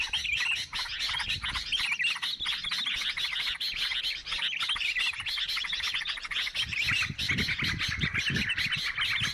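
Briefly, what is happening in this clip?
Dense, unbroken chorus of yellow-vented bulbuls (trucuk) and sooty-headed bulbuls (kutilang) chattering and calling over one another, played as a bird-trapping lure recording. Low sounds come and go beneath the chirping in a couple of places.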